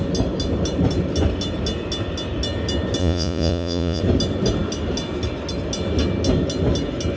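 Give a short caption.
A train rolling slowly past at a level crossing: a steady low rumble from the carriages and the DSC diesel shunting locomotive.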